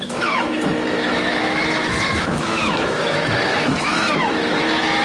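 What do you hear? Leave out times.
Kids' electric ride-on toy LaFerrari running.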